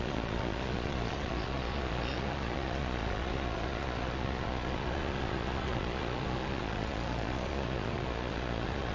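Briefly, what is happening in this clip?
Diesel engine of a heavily loaded Thaco Forland 4WD truck running steadily under load as it crawls up a steep dirt track.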